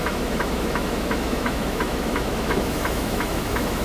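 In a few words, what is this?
truck cab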